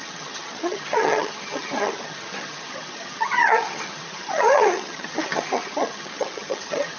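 Five-week-old Chinese Crested puppies whimpering and squealing: a few high, wavering cries, the strongest about three and a half and four and a half seconds in, then a run of short quick yips near the end.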